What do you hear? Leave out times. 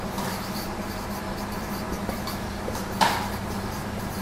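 Marker pen writing on a whiteboard: faint short strokes.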